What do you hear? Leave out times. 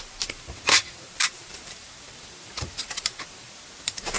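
Hobby side cutters (nippers) snipping plastic model-kit parts off the runner.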